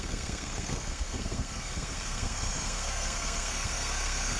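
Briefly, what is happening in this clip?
Toyota Hiace engine idling steadily with its turbocharger newly replaced.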